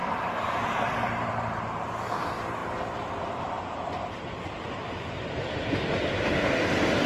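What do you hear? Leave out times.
Passenger train running past on an electrified main line.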